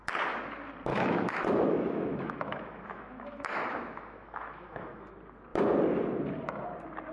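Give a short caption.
Heavy gunfire and explosions.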